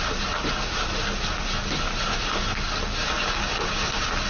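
Shaving brush whipping Arko shaving-soap paste in a small plastic lathering bowl, a faint irregular patter of soft clicks and squishes as water is worked into the thick paste to build lather. The clicks get a little busier near the end.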